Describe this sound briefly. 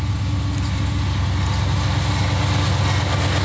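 Freight diesel locomotive's multi-chime air horn sounding for a road crossing.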